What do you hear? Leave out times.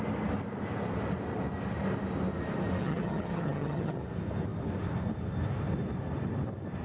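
Boeing 747-400 freighter's four jet engines at takeoff power as it climbs out overhead.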